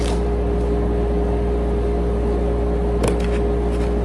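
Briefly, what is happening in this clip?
Steady low mechanical hum from a room appliance.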